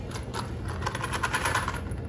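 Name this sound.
box of screws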